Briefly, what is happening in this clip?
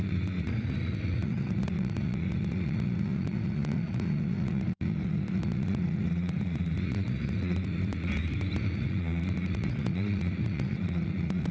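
Quadcopter's electric motors and propellers buzzing steadily, heard close up from a camera mounted on the drone.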